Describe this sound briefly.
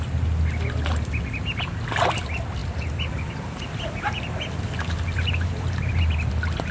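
Ducks calling: many short calls scattered throughout, some overlapping, over a steady low rumble.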